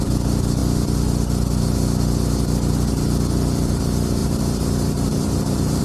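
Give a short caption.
Steady hiss with a low electrical hum underneath and no other sound. It is the noise floor of a silent film's transfer, which has no soundtrack.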